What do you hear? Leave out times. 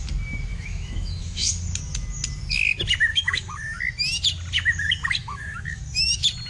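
White-rumped shama (black-tailed murai batu) singing in a cage.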